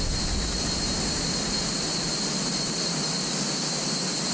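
Steady high-pitched insect drone, a continuous buzz with a thin steady tone in it, with a low rumble fading out in the first second.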